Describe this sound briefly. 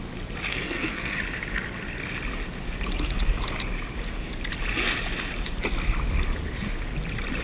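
Kayak paddle strokes in calm sea water.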